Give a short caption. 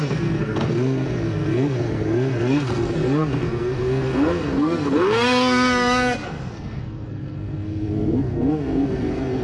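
Arctic Cat Crossfire 1000R snowmobile's two-stroke twin running loud through a GGB aftermarket exhaust can, its note rising and falling with the throttle.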